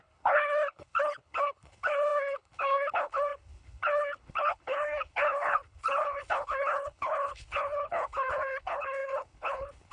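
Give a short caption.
Beagle puppies giving tongue on a rabbit's scent.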